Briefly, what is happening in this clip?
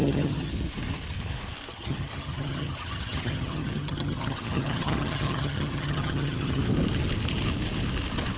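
Wind buffeting the camera's microphone in an uneven low rumble, mixed with the tyres of a Yeti SB5 mountain bike rolling over a dirt singletrack while descending, with a few brief clicks and rattles from the bike.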